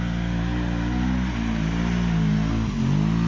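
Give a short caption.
Side-by-side UTV engine revving hard while the machine spins donuts in mud.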